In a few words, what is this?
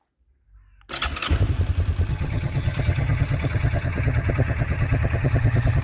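motorcycle engine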